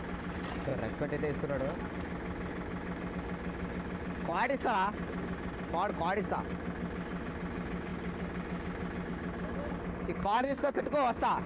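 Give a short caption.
An engine idling steadily.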